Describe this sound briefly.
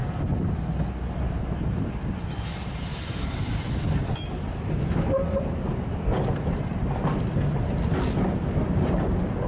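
Heritage electric tram passing close by on street track. It runs with a steady low hum and a rumble of steel wheels on the rails, with a few sharp clicks as it goes by.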